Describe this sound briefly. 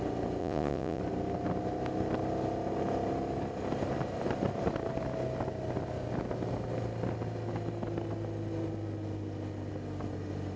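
BMW R 1200 GS's flat-twin boxer engine running under way, its pitch slowly rising and falling with the throttle through the bends.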